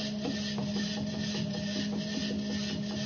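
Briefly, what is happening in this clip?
Electric treadmill running: a steady motor hum with a fast, even ticking from the moving belt and rollers.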